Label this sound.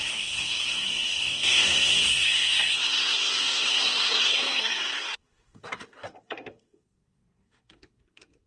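power tool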